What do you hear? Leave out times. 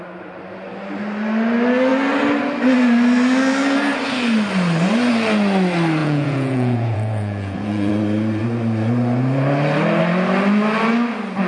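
Hillclimb competition car engines revving hard up the course, the pitch rising and falling over and over with throttle and gear changes.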